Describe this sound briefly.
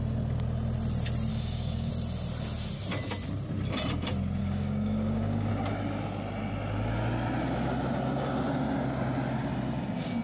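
HIDROMEK backhoe loader's diesel engine running and revving up and easing off several times as it works.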